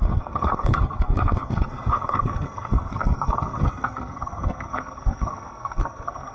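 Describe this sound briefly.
Fat-tire electric bike ridden over a bumpy dirt trail: the bike rattles and knocks with many sharp jolts over the rumble of the tyres.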